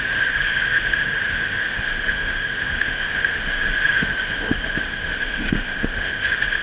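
Mountain bike rolling along a dirt singletrack: tyre noise and rattling, with a few knocks over bumps a little past halfway, under a steady high-pitched whine.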